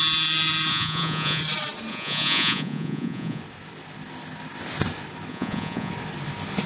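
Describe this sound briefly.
Automatic floor-wiper making machine running.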